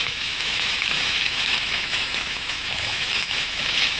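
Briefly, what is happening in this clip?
Hunting dogs barking and yelping in short bursts during a boar hunt.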